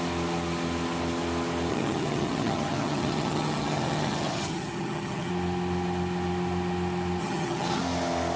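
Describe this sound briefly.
Tractor engine running steadily at working speed, driving a PTO forage chopper as grass is fed in and chopped. The engine's note shifts several times.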